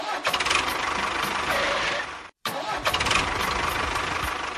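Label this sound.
tractor engine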